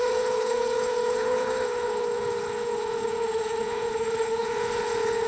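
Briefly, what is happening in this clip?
Motors and propellers of a 250-size mini quadcopter whining in flight, heard from its onboard camera: a loud, steady whine whose pitch wavers slightly up and down with throttle, over a rush of wind noise.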